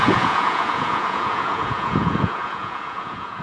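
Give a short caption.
Container freight train passing at speed, its wagons' wheels running and clattering on the rails in a loud, steady noise.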